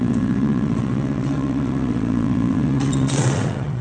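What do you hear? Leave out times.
Vintage Otis freight traction elevator running: a steady, loud mechanical hum with a few sharp clicks.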